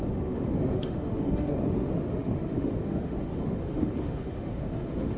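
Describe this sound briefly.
Thunderstorm: steady rain with rolling thunder.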